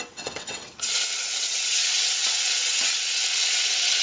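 Hot oil sizzling steadily in a stainless steel saucepan with dried basil frying in it. The sizzle starts abruptly about a second in, after a few light knocks.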